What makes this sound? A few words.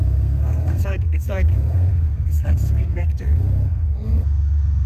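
car engine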